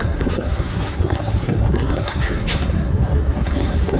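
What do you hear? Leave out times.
Wind buffeting the camera microphone, a steady low rumble.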